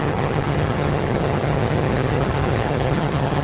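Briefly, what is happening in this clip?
Single-cylinder 270cc four-stroke engine of a Sodi RX-8 kart running under load on track, its pitch rising and falling as the driver accelerates and lifts through the corners, with steady wind rush.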